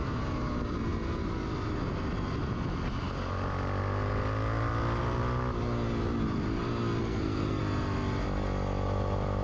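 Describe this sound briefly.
Honda XR250 Tornado's single-cylinder four-stroke engine heard onboard under hard track riding, its revs rising and falling again and again through gear changes and corners.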